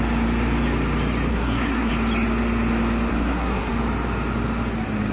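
Case 621F wheel loader's diesel engine running steadily at close range while it works its bucket, lifting a load of snow and ice over a dump truck.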